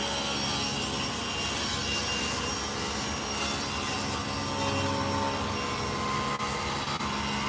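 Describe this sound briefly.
Table saw running and ripping a wooden board along the fence.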